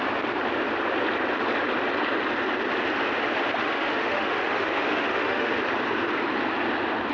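Muddy floodwater rushing steadily over a concrete road causeway.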